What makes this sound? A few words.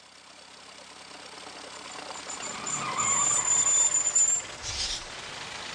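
sound effect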